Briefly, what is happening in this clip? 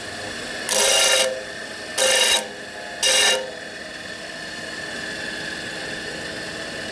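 Bench disc sander running steadily.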